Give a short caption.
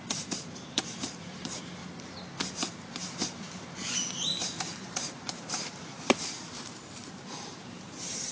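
Repeated blows of bare forearms, fists and shins against a tree trunk.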